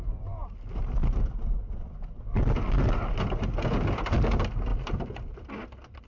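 A car crashing off the road into snow: a long, loud crunching and rattling of body panels, snow and loose debris, loudest about two and a half to four and a half seconds in, then dying away into scattered clicks and knocks.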